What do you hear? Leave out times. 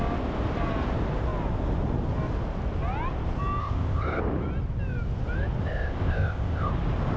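Airflow of paraglider flight buffeting the microphone.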